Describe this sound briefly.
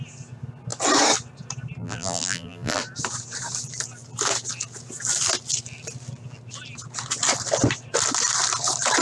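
A sealed cardboard hockey-card hobby box and its foil card pack torn open by hand: a run of short rips, rustles and crinkles.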